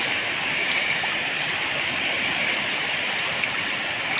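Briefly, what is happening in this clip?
Sea waves breaking and washing up on a beach.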